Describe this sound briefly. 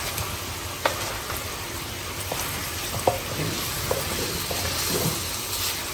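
Sliced onions and garlic sizzling in hot oil in a wok, stirred with a wooden spatula that knocks against the pan.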